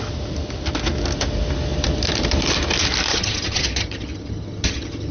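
Thin plastic protective film from a 3D printer's build plate crinkling as it is handled and crumpled, in irregular bunches of crackles, the densest about two to three and a half seconds in.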